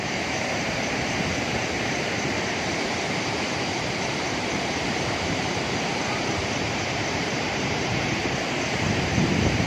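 Steady rush of a fast-flowing river, with a brief low rumble of wind on the microphone near the end.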